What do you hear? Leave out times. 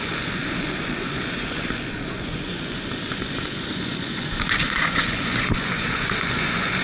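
River water rushing over rapids, a steady hiss with several sharp knocks and clicks from the camera being handled.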